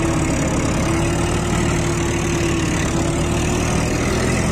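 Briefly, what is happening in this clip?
Tractor diesel engine running steadily under load while it drags a soil leveller through soft soil, heard close from the driver's seat.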